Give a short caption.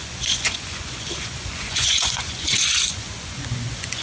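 Plastic toy front loader's bucket scraping and crunching through coarse sand, in a few faint, short scrapes.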